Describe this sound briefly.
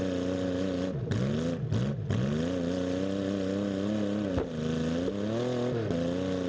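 Demolition derby car's engine heard on board, revving up and down over and over as the car manoeuvres, with a few sharp knocks along the way.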